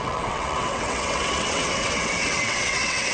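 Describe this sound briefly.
An Avanti West Coast Class 390 Pendolino electric train passing through a station at speed, its rolling noise and whine falling slowly in pitch and fading away.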